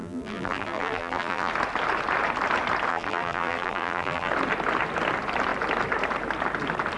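Audience applauding: many hands clapping, starting abruptly about half a second in and going on at an even level.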